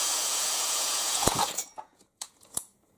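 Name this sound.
power drill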